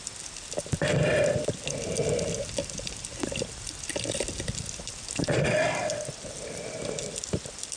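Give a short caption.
Underwater sound picked up by a camera in the sea.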